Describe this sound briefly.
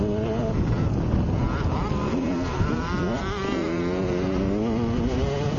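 Small youth dirt bike engine revving up and down again and again as it is ridden along a rough trail, over a dense steady noise.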